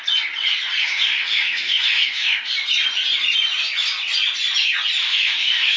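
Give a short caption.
Many birds chattering and squawking continuously in a dense chorus of short high calls.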